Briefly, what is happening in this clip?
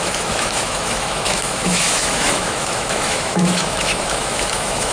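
Shrimp sizzling in a metal pot while being stirred with a wooden spoon, with a steady crackling hiss and a few soft knocks of the spoon against the pot.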